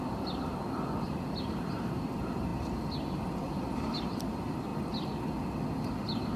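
Steady low city-street rumble of traffic and idling vehicles, with a small bird giving short, high, falling chirps about once a second.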